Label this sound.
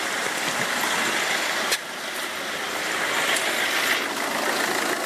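diesel engine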